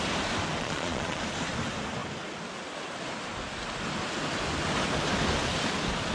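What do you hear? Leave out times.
Sea waves surging in and breaking over coastal rocks, washing and foaming steadily.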